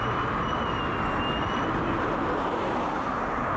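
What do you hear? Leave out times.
Continuous highway traffic noise of vehicles going by. A steady low engine hum comes and goes, as from a vehicle idling close by.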